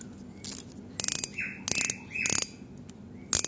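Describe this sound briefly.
Shimano Ultegra 4000 spinning reel's spool clicker ratcheting as the spool is turned by hand.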